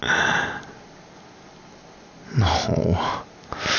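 A man's sigh, a breathy exhale that fades out within about half a second, followed by near silence; near the end he says a brief "no, no" and takes a breath.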